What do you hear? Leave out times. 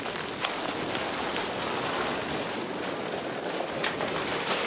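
Many wooden planks clattering and tumbling as a block tower collapses.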